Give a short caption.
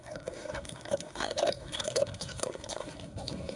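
Rottweiler chewing a chicken foot right at the microphone: irregular crunches and bites.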